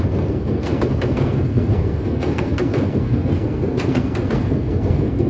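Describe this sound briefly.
Loaded ethanol tank cars of a freight train rolling steadily across a river bridge: a continuous heavy rumble of steel wheels on rail with frequent clicking.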